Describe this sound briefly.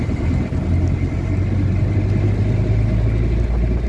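A vehicle's engine runs with a steady low hum while its tyres push through floodwater on the road, throwing up a loud rushing, splashing noise.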